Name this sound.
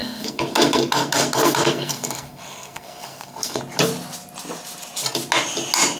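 hand tool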